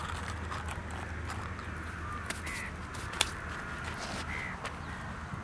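Crows cawing a few times in the background over a steady low hum, with scattered sharp clicks, one louder about three seconds in.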